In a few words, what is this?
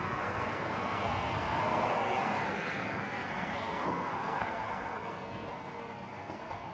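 road traffic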